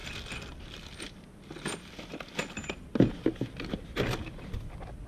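Small metal engine parts clinking and rattling in their packaging as they are handled and unboxed, with irregular knocks and rustles.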